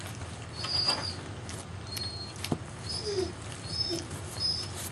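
German Shepherd puppies eating from metal pans, with scattered clinks and knocks of the pans against the bedding. Through it runs a series of short, high chirps about every half second, and a couple of soft low whimpers.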